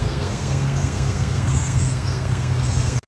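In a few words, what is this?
ambient outdoor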